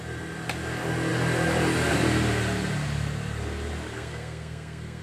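A motor vehicle passing by, its engine and tyre noise swelling to a peak about two seconds in and then fading away.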